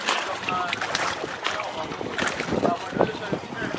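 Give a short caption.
Speedboat moving across open, choppy sea: a steady rush of wind and water, with snatches of unclear voices.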